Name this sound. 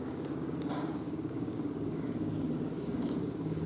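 engine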